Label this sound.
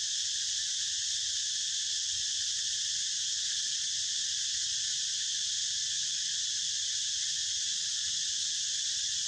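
insects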